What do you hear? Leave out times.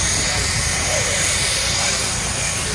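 Hornet Micro miniature unmanned helicopter hovering with a steady high-pitched rotor whine over a low rumble.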